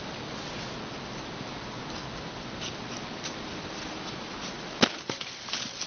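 Steady outdoor rustling hiss. About four and a half seconds in there is one sharp click, then a few lighter clicks and taps.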